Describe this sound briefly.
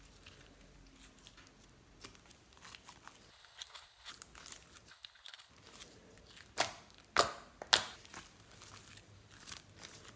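Hands squeezing, kneading and stretching slime, with sticky clicks and pops.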